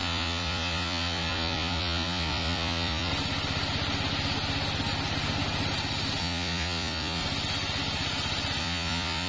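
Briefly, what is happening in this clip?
Engine-driven mobile bandsaw mill running steadily while sengon planks are ripped lengthwise on it, with a constant low engine drone under the noise of the blade cutting.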